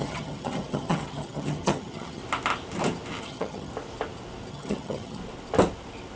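Screwdriver tightening a brass terminal screw on a plastic stack switch held in the hand: irregular small clicks, taps and short scrapes of metal on the screw and of the device being handled. The sharpest click comes about five and a half seconds in.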